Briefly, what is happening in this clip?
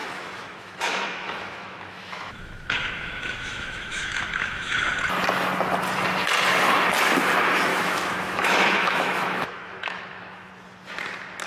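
Hockey stick blades slapping pucks in a shooting drill.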